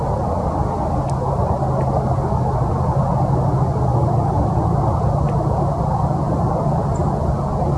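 Steady low rumble of distant road traffic with a low hum. A few faint, scattered high ticks sound over it.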